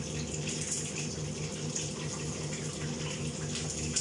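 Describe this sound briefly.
Steady hum of a kitchen range hood's extractor fan over chicken frying in oil in a pan on a gas stove, with a few clinks of metal tongs and utensils against the pan.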